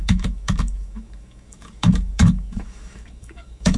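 Computer keyboard keys being typed in short bursts of clicks, with one louder keystroke near the end.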